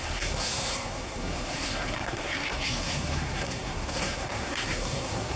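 Glossy pages of a photobook being turned and handled: soft paper rustles and flicks, with one sharper page flick about three-quarters of the way through.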